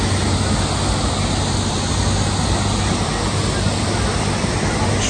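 Steady rushing of water from an artificial rock waterfall pouring into a pond, with a low steady hum underneath.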